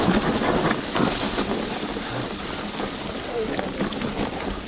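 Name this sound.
mountain bike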